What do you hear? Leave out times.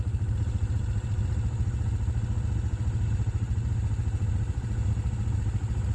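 Single-cylinder four-stroke ATV engine idling steadily at close range, a low even drone with no revving.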